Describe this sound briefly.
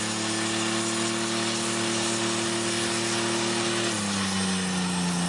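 Chevrolet S-10 Blazer doing a burnout.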